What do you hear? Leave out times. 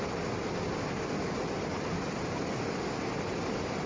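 Fast mountain river running over boulders and rapids: a steady, even rush of water.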